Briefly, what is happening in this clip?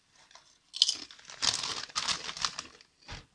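Plastic snack bag crinkling in short bursts as it is handled.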